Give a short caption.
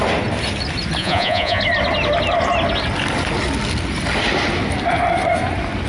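Outdoor ambience with birds chirping in short quick series. A held mid-pitched call sounds a few times in the distance.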